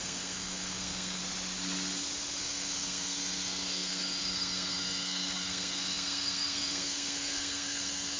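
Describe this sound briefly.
Belt grinder running, its abrasive belt grinding the rusty steel face of a cleaver blade: a steady hiss over the motor's hum.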